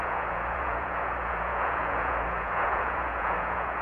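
Steady radio static from the Apollo 11 air-to-ground voice link, an even, narrow-band hiss with a faint low hum underneath, heard on the open channel between the crew's landing callouts.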